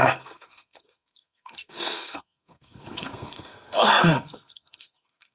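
People eating rice and chicken curry by hand, with loud open-mouthed chewing and smacking. There is a hissy mouth noise about one and a half seconds in and two short voiced sounds from the eaters; the louder one comes about three and a half seconds in.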